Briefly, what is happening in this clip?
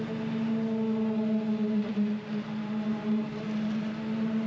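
Concrete mixer running steadily with a constant, even engine hum.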